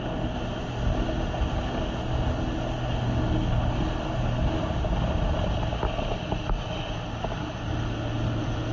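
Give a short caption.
Jet ski engine running steadily at speed, with the rush of water under the hull.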